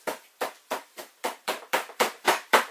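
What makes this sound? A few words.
hand slaps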